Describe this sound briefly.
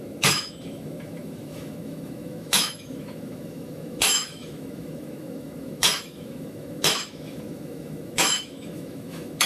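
Hand hammer striking a blacksmith's cutter held against red-hot steel in a vise, cutting a line into the hot metal.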